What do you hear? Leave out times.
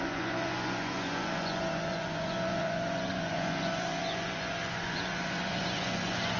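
A vehicle engine idling steadily, a constant low hum with no change in pitch.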